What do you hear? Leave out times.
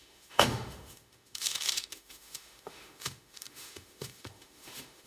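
Wooden rolling pin and hands working pie dough on a floured paper sheet.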